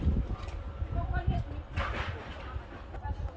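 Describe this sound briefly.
Outdoor field sound with people's voices.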